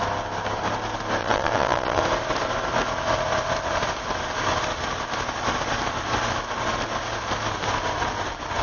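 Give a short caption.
1988 Porsche 911's air-cooled flat-six heard from inside the cabin, rising and falling in pitch several times as it accelerates through the gears and lifts for corners. A steady hiss of wet tyres and spray runs underneath.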